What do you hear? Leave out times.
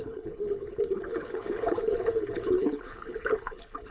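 Muffled underwater sound picked up by a submerged action camera: water gurgling and sloshing over a steady low hum, with several loud irregular thumps.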